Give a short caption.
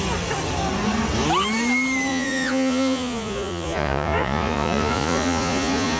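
Chainsaw engine being revved.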